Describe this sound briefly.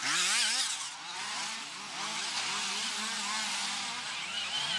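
Small two-stroke nitro engines of 1:8-scale off-road RC buggies, several at once, screaming and revving up and down as they race, with constant rises and falls in pitch.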